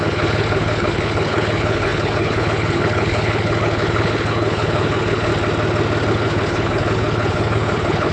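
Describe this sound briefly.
Case International combine's diesel engine running at a steady pitch as the machine drives slowly up with its corn head attached.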